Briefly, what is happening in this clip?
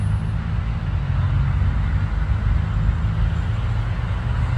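Jet aircraft overhead.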